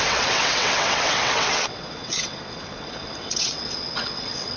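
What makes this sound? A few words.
flower petals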